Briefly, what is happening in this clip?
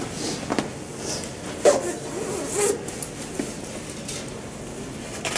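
Hushed room with scattered rustles and soft knocks.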